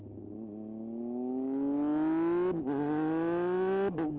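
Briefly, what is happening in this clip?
2018 Triumph Speed Triple 1050 RS's three-cylinder engine through a Mivv exhaust with the dB killer removed, accelerating hard.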